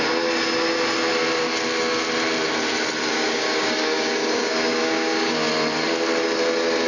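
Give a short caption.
Panasonic MC-E47 bagged upright vacuum cleaner switched on and running steadily on carpet, cleaning along the edge against the skirting board.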